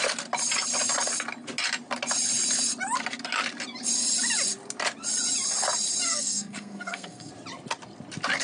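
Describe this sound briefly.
Dishes being rinsed under a running tap. Water splashes in stretches as it is turned into the stream and out again, with frequent clinks and knocks of dishes and glassware being handled and set down to drain.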